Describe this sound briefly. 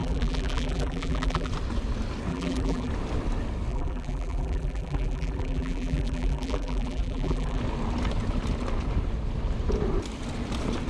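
Wind buffeting the microphone and the rush of a mountain bike's tyres rolling over a dirt flow trail, with frequent short knocks and rattles from the bike over bumps.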